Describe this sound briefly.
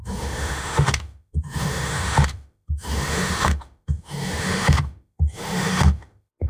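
Crunchy kinetic sand being worked with metal tools.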